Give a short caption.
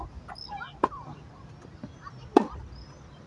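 Tennis rally.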